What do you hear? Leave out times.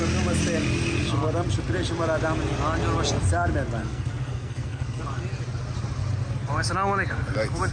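A man speaking over a steady low rumble of street traffic.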